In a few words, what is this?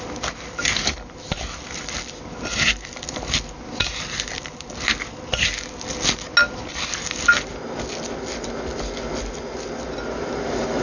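spatula in bowl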